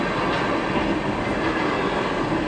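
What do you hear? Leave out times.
A freight train of empty ethanol tank cars rolling steadily past a grade crossing, its wheels running on the rails in an even, unbroken rumble.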